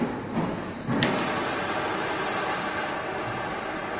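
Handheld propane torch being lit: a sharp igniter click about a second in, then the flame burns with a steady hiss.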